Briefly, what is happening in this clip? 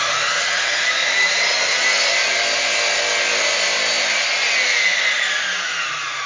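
Belt-driven sliding mitre saw cutting through a wooden board, running loud and steady.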